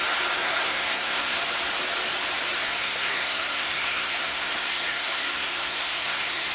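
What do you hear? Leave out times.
Steady rain hiss on foliage and track ballast.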